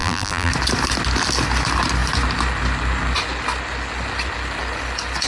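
Foil-paper trading card pack wrapper crinkling and crackling as it is pulled away from the cards and handled. The crackles are dense for the first few seconds, then thin out to faint handling noise.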